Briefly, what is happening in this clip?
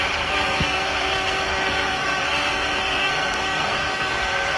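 Servo motor driving a slewing drive's worm gear during a slow test move.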